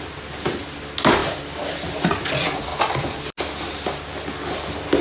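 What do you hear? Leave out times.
A small cardboard shipping box being opened and handled by hand: scraping, tearing and rustling of cardboard broken by irregular sharp knocks and clacks.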